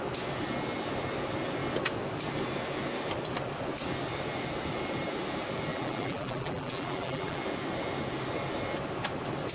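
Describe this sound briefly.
TIG welding arc on a steel bracket: a steady buzzing hiss over a low hum.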